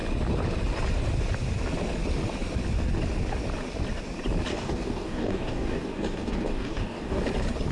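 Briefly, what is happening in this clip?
Wind buffeting the microphone of a riding mountain biker's camera, heard as a steady heavy rumble, with scattered knocks and rattles from the bike on a rough dirt trail.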